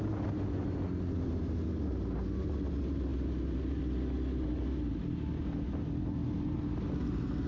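Suzuki GSX-R1000 K8 inline-four running through a decatted Cobra twin exhaust, heard at the rider's helmet while cruising. The engine note sags slightly at first, then holds steady at a low, even engine speed.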